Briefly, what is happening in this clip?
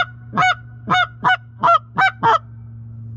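Loud quacking from a hunter's duck call.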